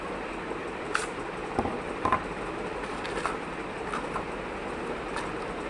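Cardboard and paper tubes handled and set down on a table: a handful of light taps and clicks scattered through, the loudest about two seconds in, over a steady background hiss.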